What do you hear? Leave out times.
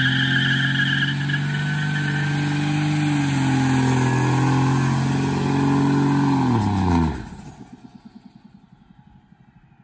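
Third-gen Dodge Ram's Cummins turbo-diesel held at high revs during a burnout, rear tyres spinning.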